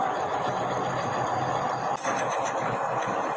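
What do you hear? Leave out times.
Metal lathe running steadily as it spins an axle shaft.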